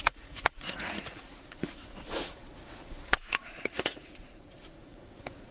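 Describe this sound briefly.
A hatchet driven through a stick of firewood by blows of a shockless hammer on the back of its blade, splitting kindling: sharp wooden knocks at irregular intervals, some in quick runs of several.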